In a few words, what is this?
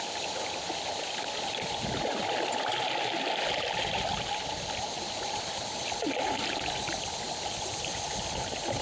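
river water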